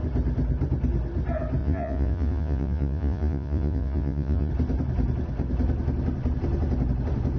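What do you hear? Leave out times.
TVS Star City motorcycle's single-cylinder four-stroke engine idling steadily while its idle speed is set at the carburettor idle screw.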